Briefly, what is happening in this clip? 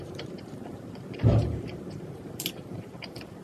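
Close-up eating sounds.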